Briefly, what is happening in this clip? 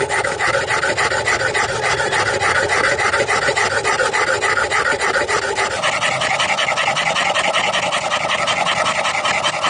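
A steel blade being ground back and forth on a wet red clay brick used as a whetstone, with water keeping the brick cutting: a rapid, steady scraping rasp.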